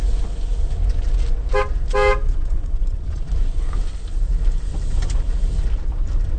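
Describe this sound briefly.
Steady low rumble of a vehicle driving along a road.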